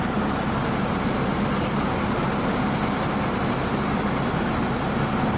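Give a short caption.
Helicopter cabin noise: the engine and rotor's steady drone, with several constant hums underneath, heard from inside the cabin.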